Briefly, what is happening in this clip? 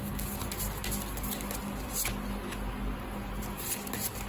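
Tarot cards being handled and dealt one at a time onto a tabletop, heard as scattered soft clicks and paper rustles at irregular intervals. A low, steady hum runs underneath.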